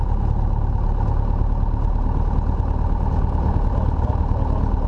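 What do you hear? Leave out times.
Single-engine Cessna's piston engine and propeller running steadily while the plane taxis, heard from inside the cockpit as a low, even drone.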